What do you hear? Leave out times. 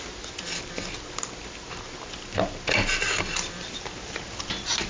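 Stuck engine timing cover being worked free by hand and pulled off its gasket: faint rubbing and small clicks.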